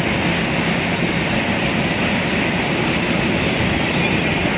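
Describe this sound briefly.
Long Island Rail Road electric commuter train rolling across a bridge, a steady, unbroken rumble and hiss of wheels on rail.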